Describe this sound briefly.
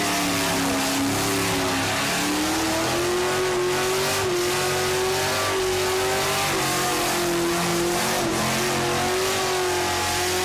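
Ford XF Falcon ute's 351 V8 held at high revs through a burnout, the engine note wavering up and down over the noise of the spinning rear tyres.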